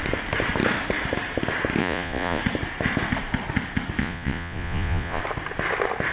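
Running footsteps crunching over dry fallen leaves and dirt, several steps a second, thinning out about halfway through as the runner slows.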